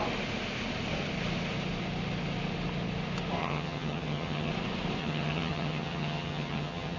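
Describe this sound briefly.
Water spray from a PDQ ProTouch Tandem automatic car wash drumming on a truck, heard from inside the cab.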